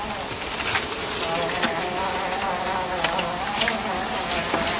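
A flying insect buzzing close by, its hum wavering up and down in pitch, over a faint steady high whine, with a few soft ticks.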